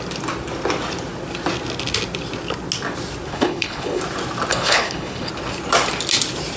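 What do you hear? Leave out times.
Scattered small clicks, taps and rustles of hands handling plastic toys and packaging, with no steady sound underneath.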